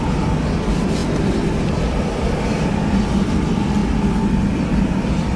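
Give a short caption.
Steady hum and rush of air from a parked jet's cabin air system, with a thin steady whine running through it.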